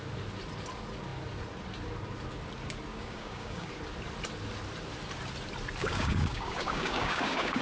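A steady low motor-like drone under a hiss, joined about five and a half seconds in by louder splashing and sloshing of water.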